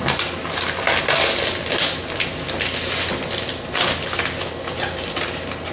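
Paper record sleeve and cardboard album jacket being handled: irregular rustling and sliding with sharp little clicks and taps, busiest in the first four seconds, then dying down.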